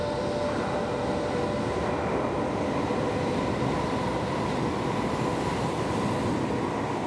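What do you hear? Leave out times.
A JR Freight container train runs through behind an EH500 electric locomotive.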